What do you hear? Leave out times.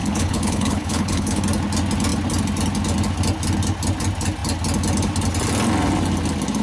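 Rebuilt 883 cc air-cooled V-twin of a 1961 Harley-Davidson XLCH Ironhead Sportster idling with a steady, even exhaust beat.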